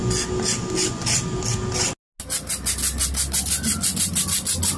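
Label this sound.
sandpaper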